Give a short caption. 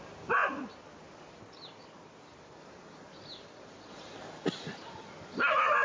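A dog barking in irregular bursts of several barks at a time, ending in a wavering whine.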